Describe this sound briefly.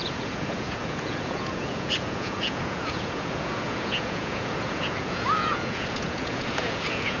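Birds calling outdoors.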